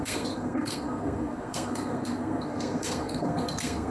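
Pizza cutter wheel rolling through soft dough on a wooden board: a few faint, short clicks and light scrapes.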